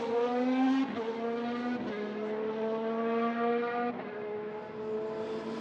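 Mercedes F1 W09's 1.6-litre turbocharged V6 hybrid engine accelerating hard as the car pulls away, its pitch climbing through each gear and dropping at upshifts about one, two and four seconds in.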